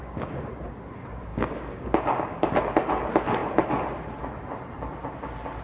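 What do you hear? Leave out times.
Rifle and handgun shots mixed with fireworks: scattered single reports.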